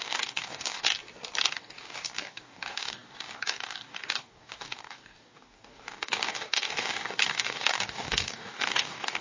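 Rapid, irregular clicking and rattling of hard-shelled M&M candies tumbling inside the plastic drum of a toy cement-mixer truck as it is turned and handled, with a short lull about halfway through.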